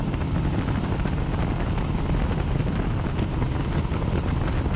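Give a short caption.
Helicopter in flight: a steady, loud drone of turbine and rotor noise with a low hum.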